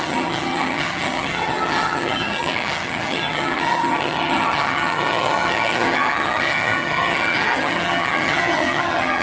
大仁街, Tamsui District, New Taipei City - Traditional festival
Traditional festival parade, Firecrackers, Fireworks sound
Zoom H2n MS+XY
Tamsui District, New Taipei City, Taiwan, 22 May 2015